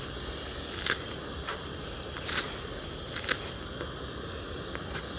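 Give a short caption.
A knife chopping fresh cleavers (goosegrass) on a chopping board.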